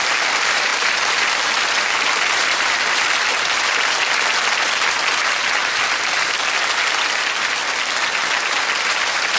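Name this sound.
audience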